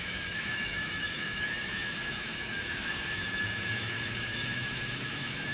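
Hydraulic power unit of a 160-ton scrap metal baler running steadily: the electric motor and pump give a constant high whine over a hiss. A lower hum comes in about midway and steps up in pitch near the end.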